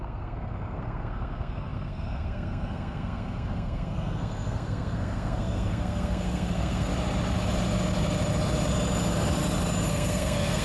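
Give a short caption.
Diesel engine of HST power car 41001 working hard as the train approaches and passes, with a low engine hum under a high whine that rises in pitch. The sound grows steadily louder to its loudest as the power car goes by.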